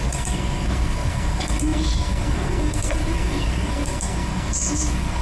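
Clicks of a computer mouse and keyboard during editing, often in close pairs about a second apart, over a steady low hum.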